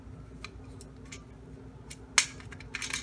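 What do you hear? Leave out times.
Hex screwdriver driving screws into a 3D-printed plastic carriage, with scattered light clicks and taps of tool and plastic parts.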